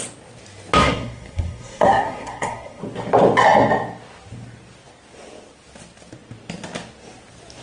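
Close handling noises: a sharp knock about a second in, then two short bursts of rustling or scraping, and a few light clicks later on.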